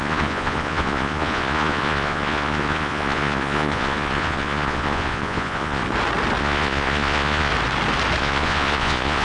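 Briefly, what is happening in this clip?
Wind rushing over the phone's microphone in the open bed of a moving pickup truck, with the truck's engine and tyre noise low underneath.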